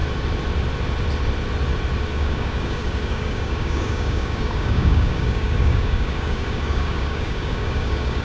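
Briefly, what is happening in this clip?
Steady low rumble with a constant hum of several fixed tones and no distinct events.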